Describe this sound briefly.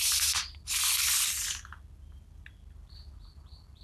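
The mesh door zipper of a DOD one-pole tent pulled open in several quick strokes.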